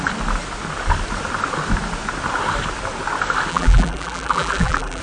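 Fast-flowing floodwater rushing across a trail crossing in the rain: a steady watery rush, broken by a few dull low thumps, the loudest about three and a half seconds in.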